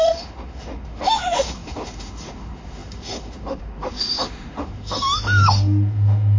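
A dog whining in a few short, high whimpers that slide up and down in pitch. A steady low hum comes in about five seconds in.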